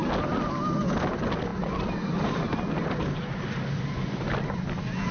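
Wind buffeting the microphone over the steady rumble of a Bolliger & Mabillard steel hyper coaster train running along its track at speed.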